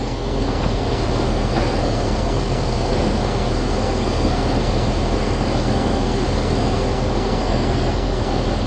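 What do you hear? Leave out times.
Heavy diesel truck engine running steadily at idle.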